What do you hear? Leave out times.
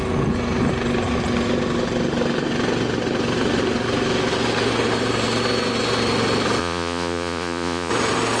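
Sea Lynx naval helicopter's rotors and twin turbines running steadily as it approaches and hovers over a frigate's flight deck to land.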